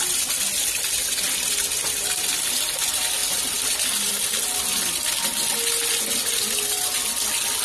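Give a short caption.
A strong stream of water gushing and splashing steadily.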